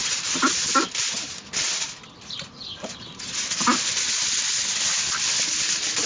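Aluminium foil crinkling and rustling as a sheet is pulled over and folded down, with a brief lull about two seconds in.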